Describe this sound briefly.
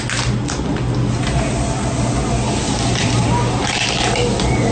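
Light clicks and taps of kitchen utensils and containers being handled at the counter while ingredients go into a blender.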